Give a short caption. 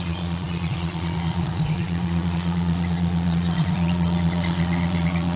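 A steady, low motor hum runs throughout. Mallard ducklings peep faintly over it now and then.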